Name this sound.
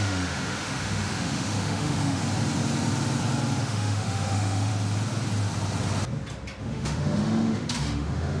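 truck engine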